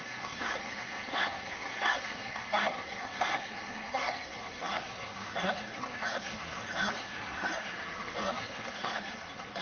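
Automatic wire cutting and stripping machine running through its cycle: a steady motor whine with a sharp click from the cutting and stripping blades about three times every two seconds.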